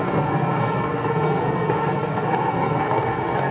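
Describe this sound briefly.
Freight cars of a long train rolling across a steel girder railway bridge, a steady, unbroken rolling sound with a ringing hum.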